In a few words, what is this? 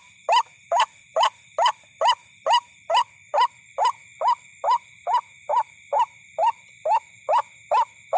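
waterhen call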